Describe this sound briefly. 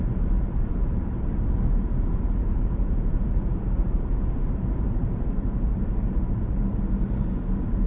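Cabin sound of a 2017 BMW 116d cruising at motorway speed: a steady low rumble of tyre and road noise, wind noise and its 1.5-litre three-cylinder turbodiesel.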